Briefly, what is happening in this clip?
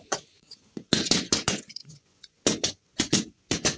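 Crinkly plastic lollipop wrapper being peeled and crumpled by hand: many sharp crackles and clicks.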